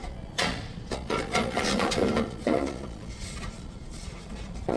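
Sheet-metal battery box being handled against a riding mower's rear frame: a few light metal knocks and clicks with some rubbing, then two more knocks near the end.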